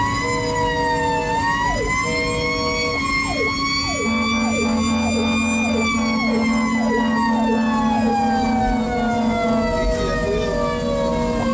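Fire engine sirens sounding on an emergency run: a slow wailing siren that rises for about six seconds and then winds down. It is layered with a rapid repeating sweep and steady low tones, over the truck's engine rumble.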